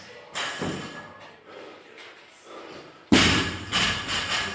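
Loaded barbell with rubber bumper plates dropped onto a floor mat: one hard thud about three seconds in, then a couple of smaller rebound knocks as it settles. Softer knocks and clanks come earlier as the bar is lifted.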